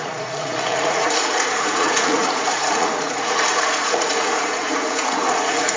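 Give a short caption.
Rushing, splashing water as a net crammed with fish is hauled at from a boat, a film soundtrack played over a sanctuary's loudspeakers.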